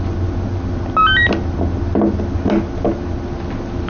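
An AnyTone 878 handheld radio's quick run of rising beeps about a second in, its power-on tones as it is switched back on. A few faint clicks of handling follow.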